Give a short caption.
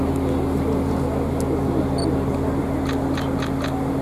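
A steady low engine hum made of a few constant tones.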